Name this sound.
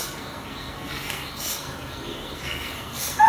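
animal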